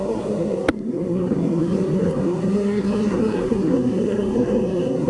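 Kawasaki ZX-25R's 250 cc inline-four engine pulling away at low speed, its note rising slowly and steadily. There is one sharp click about half a second in.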